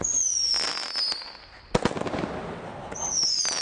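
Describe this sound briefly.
Weco Quantum 30 mm firework battery firing.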